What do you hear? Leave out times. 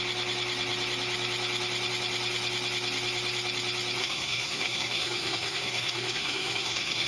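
Drill press running steadily as its bit cuts into a clamped wooden block: a constant motor hum under the hiss of wood being bored.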